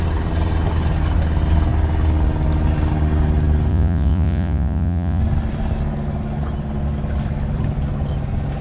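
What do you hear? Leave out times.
Small fishing boat's outboard motor idling steadily under wind and water noise.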